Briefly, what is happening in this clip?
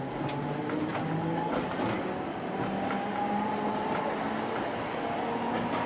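Streetcar's nose-suspended (tsurikake) traction motor drive whining as the tram accelerates under power.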